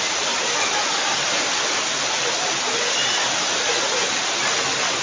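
Steady, even rushing noise at a constant level, with faint voices in the background.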